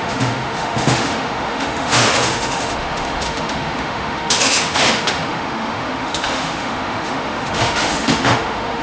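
Metal baking tray being slid onto a wire oven rack and pushed in, with a series of metal-on-metal scrapes and knocks, the loudest about two and four seconds in, over a faint steady hum.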